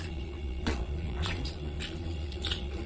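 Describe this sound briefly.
Eating with gloved hands from a glass plate of rice and grilled lamb chops: irregular small clicks and taps against the plate, with chewing. A steady low hum runs underneath.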